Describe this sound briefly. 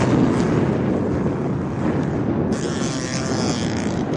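Rally hatchback's engine revving hard on a dirt autocross track.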